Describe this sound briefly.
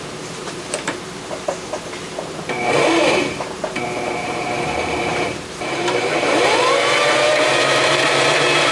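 Singer sewing machine motor spinning fast to wind a bobbin.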